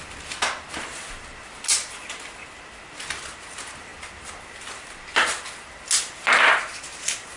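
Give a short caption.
Scattered short clicks and rustles of leafy sprigs being handled, trimmed and pushed into floral foam.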